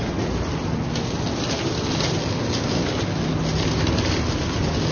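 Folding wire shopping trolley rolling over pavement: a steady rolling noise with faint irregular clicks and rattles from the wheels and wire basket.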